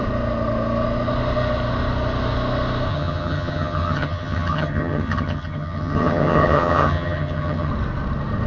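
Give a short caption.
CFMoto Terralander 800 ATV's V-twin engine being ridden hard over sand, its pitch rising and falling again and again as the throttle is opened and closed, with some rattling from the machine.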